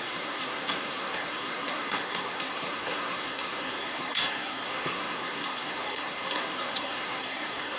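Scattered light metallic clicks and taps as a screwdriver works inside a vintage stand mixer's metal motor housing, with one sharper click about four seconds in, over a faint steady hum.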